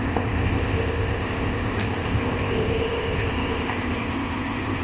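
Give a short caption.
JCB tracked excavator running steadily while its bucket digs into a rocky slope.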